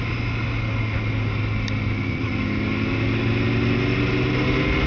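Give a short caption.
Honda CBR600F inline-four engine running under way.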